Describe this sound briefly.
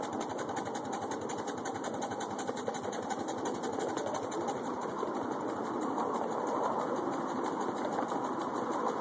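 Ride-on scale live steam locomotive running along a miniature railway track.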